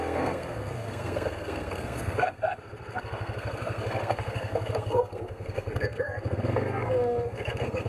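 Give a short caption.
Polaris side-by-side engine running at low speed, swelling and easing with the throttle over a rough trail. Branches and brush scrape and snap against the machine as it pushes through.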